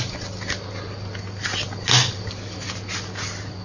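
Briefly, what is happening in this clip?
Soft handling sounds of plastic ID cards sliding in and out of the pockets of a leather ID holder, with gloved hands rubbing and tapping the leather.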